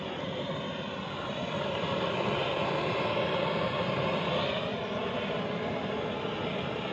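Gas blowtorch flame running steadily, growing louder about one and a half seconds in, as it heat-shrinks a red breakout boot onto high-tension cable cores.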